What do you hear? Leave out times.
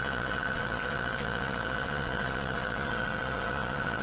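Kioti compact tractor's diesel engine running steadily.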